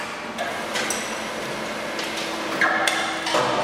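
Metal-on-metal hammer knocks in a workshop: about half a dozen irregular strikes on steel, one about a second in ringing briefly.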